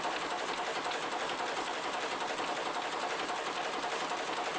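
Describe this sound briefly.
1929 Gardner 3J5 two-stroke reversible marine engine running, with a rapid, even mechanical beat.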